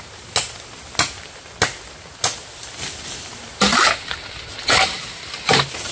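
Bamboo being chopped with a blade: four sharp, evenly spaced strikes, then three louder, longer chops in the second half.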